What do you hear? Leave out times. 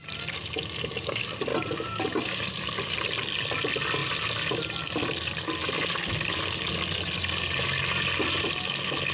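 Chicken pieces sizzling in hot oil in an aluminium pot, with the clicks and scrapes of a wooden spatula stirring.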